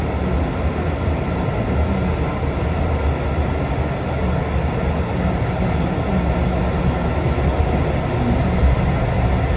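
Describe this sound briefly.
Passenger train running along the track.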